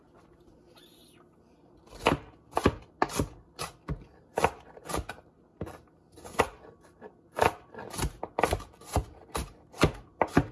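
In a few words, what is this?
knife chopping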